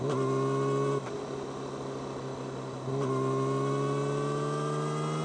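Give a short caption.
Yamaha YZF-R6's inline-four engine through an Akrapovič megaphone slip-on exhaust, accelerating. It rises in pitch in three long pulls, each cut off suddenly, with shorter on-and-off throttle steps between them.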